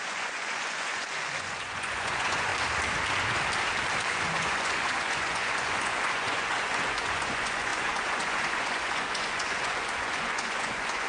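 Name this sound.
audience applause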